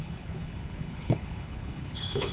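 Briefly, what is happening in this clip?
Steady low rumble of passing road traffic, with a few sharp clacks of a steel serving spoon against steel serving pans.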